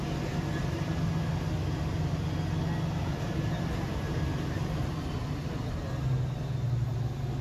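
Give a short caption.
MSRTC Shivshahi bus engine and road noise heard from inside the moving bus: a steady low drone.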